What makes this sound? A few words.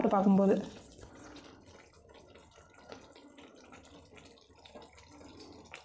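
cooking pan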